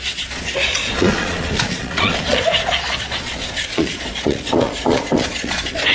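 Electric flopping fish cat toy wriggling and slapping against chair legs and the floor, with rustling and scattered soft knocks, then three sharper knocks a little after four and a half seconds in.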